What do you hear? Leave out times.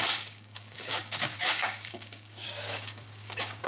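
Kitchen knife slicing through a wedge of raw cabbage on a wooden cutting board: a string of short, crisp crunching cuts at an uneven pace.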